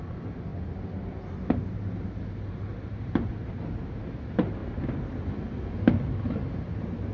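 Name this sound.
fireworks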